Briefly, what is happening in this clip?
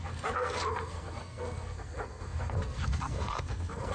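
Several dogs at play on gravel: panting and scuffling about, with a few short bursts of dog vocalising in between.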